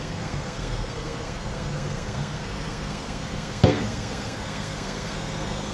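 Muddy floodwater rushing across a city road, a steady rushing noise, with a short thump about four seconds in.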